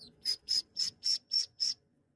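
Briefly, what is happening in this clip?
Ducklings peeping.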